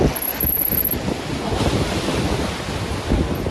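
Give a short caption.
Riding noise of a Ride1UP Core 5 electric bike at about 20 mph: wind on the microphone and the tyres rumbling and knocking over wooden boardwalk planks.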